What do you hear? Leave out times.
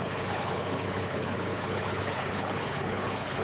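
Vintage farm tractor engine running steadily under load as it drags a weight-transfer pulling sled.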